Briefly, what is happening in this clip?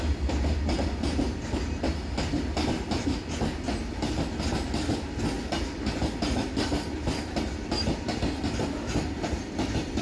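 Loaded open freight wagons of a long goods train rolling past, their wheels clattering in a steady dense run of knocks over the rail joints, with a constant low rumble.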